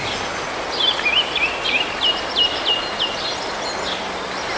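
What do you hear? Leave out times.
River outdoor ambience: a steady wash of noise with songbirds chirping in quick series throughout.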